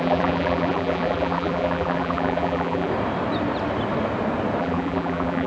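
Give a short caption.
Double-stack intermodal freight train rolling away, its cars' wheels on the rails making a steady rumbling noise that slowly fades.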